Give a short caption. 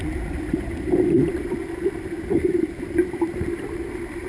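Underwater ambience picked up by a submerged camera.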